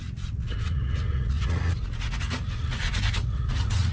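Paper napkin rubbing gel stain onto a wooden hand plane knob: soft irregular scratchy wiping and paper rustling, over a steady low hum.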